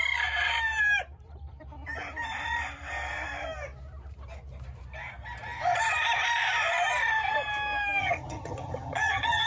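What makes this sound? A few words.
rooster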